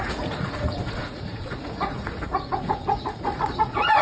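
A chicken clucking: a quick run of short, low clucks, several a second, starting about halfway through. Right at the end a child's voice cries out loudly.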